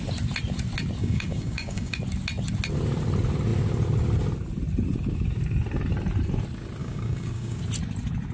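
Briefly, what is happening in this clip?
Remote-fuel camping stove being set up.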